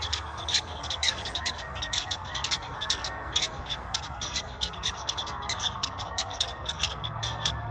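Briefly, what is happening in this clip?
Prairie dogs calling.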